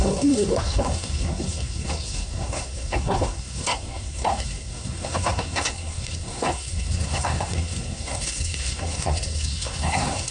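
Metal tongs clicking and scraping against a wire grill rack, in sharp irregular clicks, as pig's head and okra are turned over charcoal, with light sizzling from the grilling meat.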